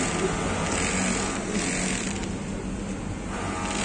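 Feed-off-the-arm industrial sewing machine with a folder attachment running and stitching a seam in denim-weight cloth, a steady high-speed motor and needle hum. About two seconds in it slows and goes quieter for about a second, then picks up again near the end.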